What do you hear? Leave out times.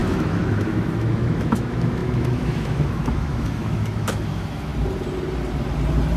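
Car driving in city traffic: steady engine and road noise.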